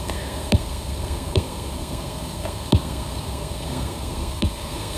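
Stylus tip tapping on an iPad's glass screen: four short, sharp clicks at uneven intervals.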